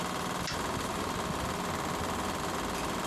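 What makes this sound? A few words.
air conditioner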